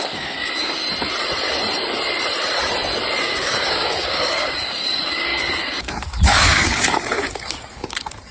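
Handheld electric paddle mixer running steadily, its whirring motor whine churning cement mix in a plastic bucket. It cuts off about six seconds in, and a short loud noisy burst follows.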